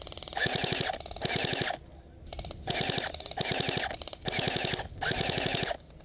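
Airsoft gun firing about six short full-auto bursts, each a rapid run of sharp clicks lasting about half a second, with brief gaps between bursts.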